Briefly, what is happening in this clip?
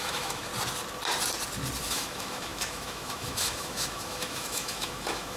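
Folded paper petals being handled and pressed together, rustling and crinkling, with a few sharp clicks.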